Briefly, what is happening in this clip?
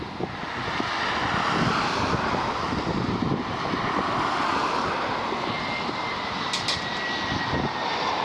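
Airbus A320 jet airliner landing, its engines giving a steady roar. A thin whine in the roar falls slowly in pitch as the aircraft passes.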